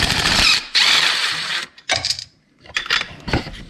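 Hand ratchet with a 13 mm socket on an extension clicking in a quick, even run for just under a second as it backs off a bracket nut on the engine's valve cover. It is followed by a short scraping noise and a few light metallic clicks and taps.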